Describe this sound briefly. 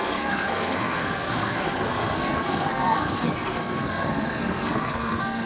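Spinning, tilting disc amusement ride in motion: a steady mechanical hum and whine from its machinery, with voices of riders and people around mixed in.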